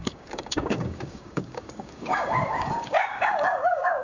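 A few scattered clicks and knocks, then from about two seconds in, rapid, high-pitched, repeated dog barking.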